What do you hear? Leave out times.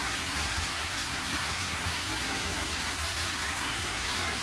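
Fast floodwater rushing and splashing over rocks, a steady dense rush with a low rumble underneath.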